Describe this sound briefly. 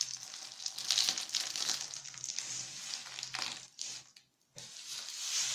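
Dry soap bar scored into tiny cubes being cut with a metal blade: crisp snaps and short crunches as rows of cubes break off.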